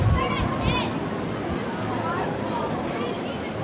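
Voices in the distance, with a child's high-pitched squeals in the first second, over steady outdoor background noise. There is a low thump near the start.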